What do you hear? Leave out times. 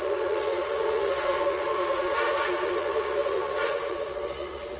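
Steam locomotive's multi-note chime whistle blowing a chord in three long blasts.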